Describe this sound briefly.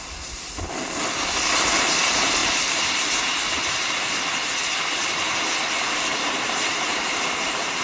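Snake toy novelty firework fizzing faintly with a few short sputters.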